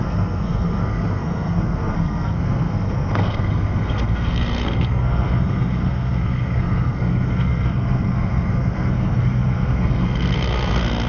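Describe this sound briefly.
AM General M998 Humvee driving, its engine running steadily under road noise.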